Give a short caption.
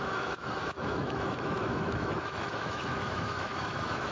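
Sur-Ron electric dirt bike riding fast: a steady, high electric-drive whine over rushing wind and tyre noise.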